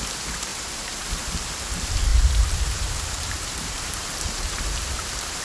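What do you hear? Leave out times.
Steady rain-like hiss with low rumbles of thunder.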